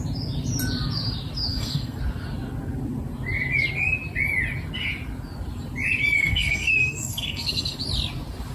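Garden songbirds singing short, varied warbling phrases, loudest about six to seven seconds in, over faint low background noise.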